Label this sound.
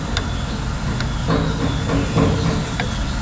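hand tool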